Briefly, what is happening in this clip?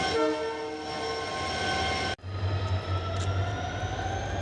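EMD two-stroke diesel locomotive running at idle close by, a steady engine sound with a whine of fixed tones. After a sudden cut, another locomotive engine runs with its pitch rising slowly as it revs up.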